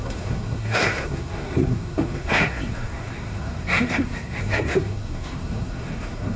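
A person breathing hard, with two loud noisy breaths about a second and a half and two seconds in, then a run of short mouth clicks and crackles a little past the middle.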